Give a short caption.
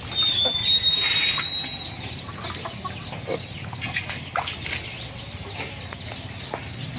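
A hen clucking.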